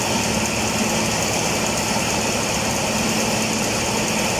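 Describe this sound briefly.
Steady mechanical drone of a machine or motor running at an even pace.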